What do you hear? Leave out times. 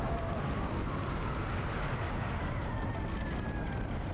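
Roller coaster ride: the train's loud steady rumble and wind rushing over the microphone.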